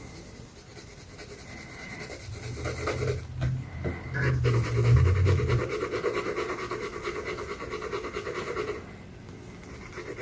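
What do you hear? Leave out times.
Colored pencil shading on sketchbook paper: faint, rapid back-and-forth scratching in several stretches, with a few light taps in between.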